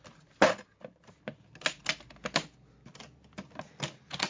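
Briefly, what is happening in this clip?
Metal-and-plastic toolbox being handled.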